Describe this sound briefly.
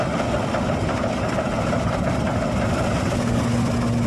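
New Holland TX62 combine harvester running while harvesting wheat: a steady drone of its diesel engine and threshing machinery.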